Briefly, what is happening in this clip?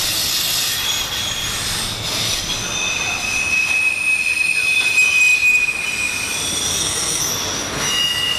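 Freight train's steel wheels squealing against the rails as the cars roll past, over the steady rumble of the train. Several high squeals come and go, overlapping.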